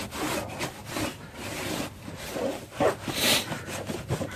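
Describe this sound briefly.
Warm, damp cloth rubbing and wiping over a scooter's plastic body panels in irregular strokes.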